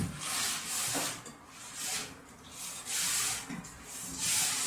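Clear plastic air-cushion packaging rustling and rubbing against a cardboard TV box as it is slid out of the wrap, in a string of rustles about one a second. A sharp knock at the very start is the loudest sound.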